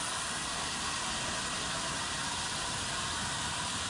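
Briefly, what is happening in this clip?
LNER A3 Pacific steam locomotive 60103 Flying Scotsman and its train of coaches running through the platform: a steady rolling noise of wheels on rail.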